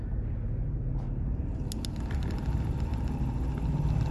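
Small handheld rotary tool running with a steady motor hum and whine as its carving bit works into a piece of hot-glue stick. The whine grows stronger near the end, and there are a few light clicks about two seconds in.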